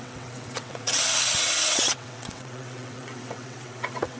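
Power drill running in one loud burst of about a second, boring into epoxy filler (JB Weld) in the mill's base, followed near the end by light clicks of a screwdriver tip picking at the drilled hole.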